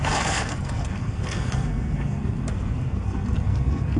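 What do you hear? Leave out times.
Aluminium foil wrap around a burrito crinkling as it is handled, and tortilla chips crunching, in several short crackly bursts. Under them runs a steady low rumble.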